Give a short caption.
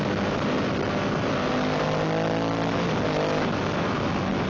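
Mondial motorcycle's engine under way, the revs rising and falling several times as the rider accelerates and changes gear, with wind noise rushing over the microphone.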